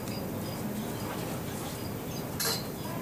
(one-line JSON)
{"title": "Martin Buber St, Jerusalem - Library At Bezalel Academy of Arts and Design", "date": "2019-03-25 10:35:00", "description": "Library At Bezalel Academy of Arts and Design.", "latitude": "31.79", "longitude": "35.25", "altitude": "811", "timezone": "Asia/Jerusalem"}